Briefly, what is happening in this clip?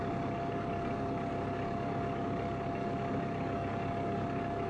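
Kubota L3940 tractor's three-cylinder diesel engine running steadily.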